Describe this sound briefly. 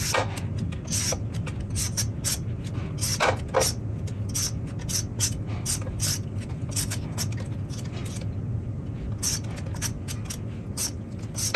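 A hand peeler scraping the skin off a large cucumber in quick, repeated strokes, with a few sharper knocks.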